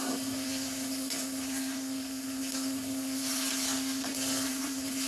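Vegetables and chicken being stir-fried in a metal pan: a metal spatula scraping and knocking against the pan a few times over a steady sizzle, with a steady low hum underneath.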